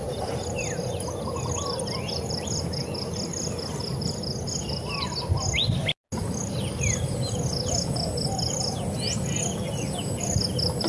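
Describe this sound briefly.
Forest insects chirping in long, evenly pulsed trains over a constant high-pitched whine, with birds giving short falling chirps here and there.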